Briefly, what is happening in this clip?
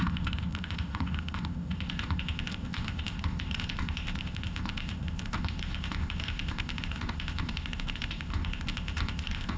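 Continuous typing on a Mode65 custom mechanical keyboard with a copper plate, linear Creamsicle switches (Tangerine housings, Cream stems) and DSA-profile keycaps. A dense run of key clacks, broken by short pauses a few times.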